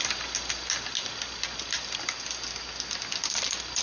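Scattered light clicks and crackles of hands working at the oven door, with a quick cluster of louder clicks near the end.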